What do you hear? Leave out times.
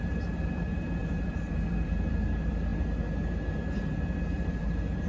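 City bus running over a bridge, heard from inside.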